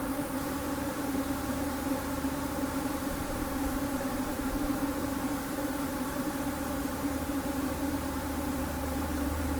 Springtime flowering in mountainside pine trees forest over the sea at midday. Bees and other insects blend in to make a wonderful background sound.